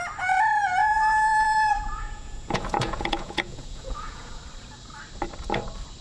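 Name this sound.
rooster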